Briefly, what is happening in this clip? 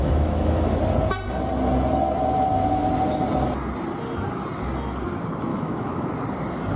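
Bus horns sounding over a bus engine and road noise.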